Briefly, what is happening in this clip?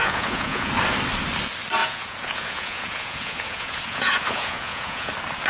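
Turkey pieces in masala frying and sizzling in a large wok while a flat metal spatula stirs and scrapes the pan, with a few louder scrapes among the steady sizzle.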